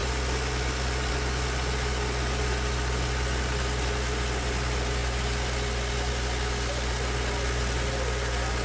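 Engine powering the whistle trailer's air compressor, running steadily at one even speed with a low, unchanging sound.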